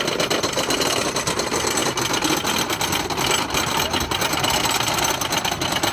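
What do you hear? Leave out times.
Wooden roller coaster train climbing the lift hill: the lift chain and anti-rollback dogs clacking rapidly and steadily.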